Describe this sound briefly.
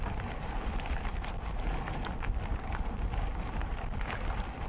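A mountain bike riding over a rough trail: wind rumbling on the microphone, tyre noise, and a steady stream of small rattles and knocks from the bike.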